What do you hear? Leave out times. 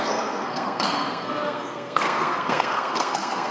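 Racquetball rally.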